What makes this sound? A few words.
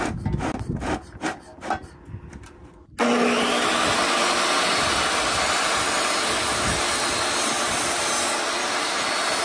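table saw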